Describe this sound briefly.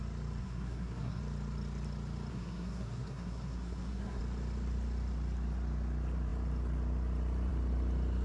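Small gas outboard motor on a micro skiff running steadily under way.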